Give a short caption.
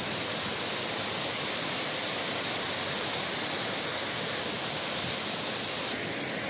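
Fast white-water rapids of the Parvati River rushing over boulders, a loud, steady noise of water.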